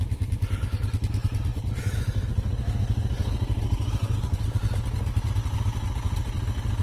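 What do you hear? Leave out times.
An ATV engine running steadily close by, its exhaust a rapid, even low pulse with no change in revs.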